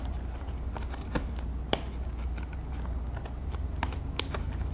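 Small scattered clicks and scratches of a hobby knife carving a slot in a balsa aileron, over a steady background hum and hiss.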